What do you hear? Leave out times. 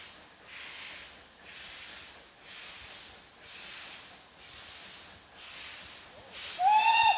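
Distant steam locomotive working.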